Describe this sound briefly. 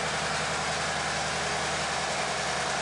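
2010 Harley-Davidson Ultra Limited's Twin Cam 103 V-twin engine. A click and a faint high whine come first.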